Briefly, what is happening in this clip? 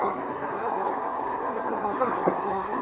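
Creek water flowing steadily over a shallow riffle.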